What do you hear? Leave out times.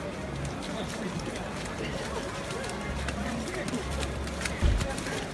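A steady rushing noise from a powder-snow avalanche coming down the slope, under faint voices talking.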